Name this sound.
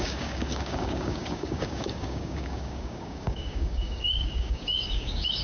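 footsteps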